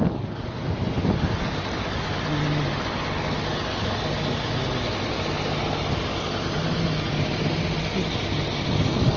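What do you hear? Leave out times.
MAN truck's diesel engine idling steadily.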